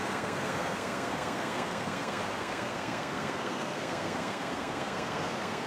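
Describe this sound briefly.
Swollen floodwater of the Guadiana river pouring over a low weir into churning white water: a loud, steady rush.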